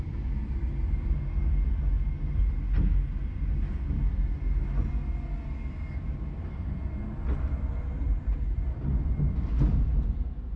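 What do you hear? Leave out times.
Electric forklift working: a steady hum of its motors over a low rumble, with a few clunks from the mast and load.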